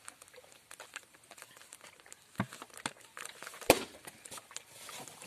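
A man gulping water from a plastic bottle, the thin plastic crackling and clicking as he drinks. A sharp knock comes about two and a half seconds in, and a louder one about four seconds in.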